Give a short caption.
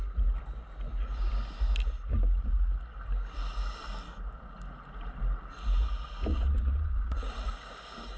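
Underwater audio of a scuba diver breathing through a regulator.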